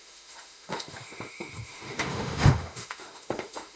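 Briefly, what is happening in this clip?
Chickens cluck and a rooster crows now and then.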